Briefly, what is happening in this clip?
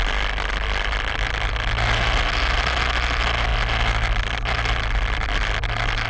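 Quad bike (ATV) engine running steadily on the move, heard from a camera mounted on its front rack, under a constant rush of wind and track noise.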